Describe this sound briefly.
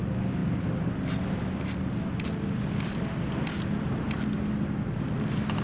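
Steady wind and surf noise on the microphone.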